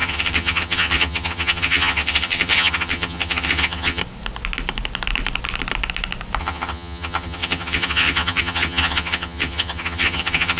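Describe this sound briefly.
Steady, fast typing on a KBD67 Lite gasket-mount mechanical keyboard with lubed 67g Everglide Water King linear switches, a polycarbonate plate and ePBT 9009 keycaps.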